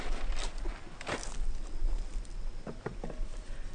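Handling noise: a fabric bean bag rustles as a big telephoto lens mounted on a frying-pan ground pod is lifted off it and set on a metal table. There is a sharp knock just over a second in and a few light clicks near the end.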